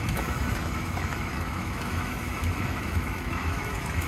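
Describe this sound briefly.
Bicycle being ridden, its tyres rolling over pavement with a steady low rumble, while the noisy bike rattles and clicks.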